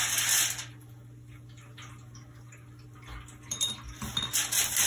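Short spells of scratchy rustling with light clinks from brush-and-paper work: a paintbrush and a paper towel handled against the painting. One spell lasts about the first second and another fills the last second and a half.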